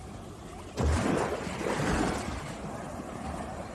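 A small wave washing up onto the sand about a second in, followed by a fading hiss of water.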